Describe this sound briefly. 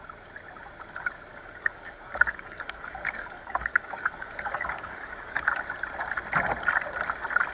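Whitewater rapids rushing and splashing around a kayak's bow, heard close up from a camera on the bow.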